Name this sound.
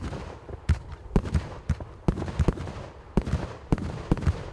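firework cake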